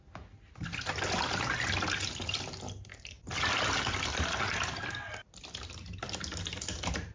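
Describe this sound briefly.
Hands squeezing and kneading soaked, mushy soap and a soapy sponge in a tub of soapy water: wet squelching, squishing and sloshing.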